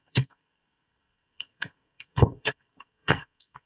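Computer keyboard keystrokes: about ten faint, irregular clicks as a short command is typed and entered.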